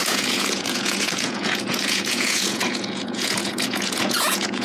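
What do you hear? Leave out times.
Plastic shrink-wrap on a DVD case crinkling and tearing as it is cut open and pulled off.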